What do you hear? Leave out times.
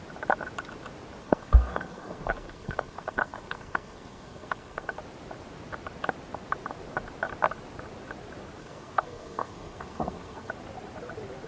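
Underwater ambience picked up by a diver's camera: scattered faint clicks and crackles over a low hiss, with a few louder knocks.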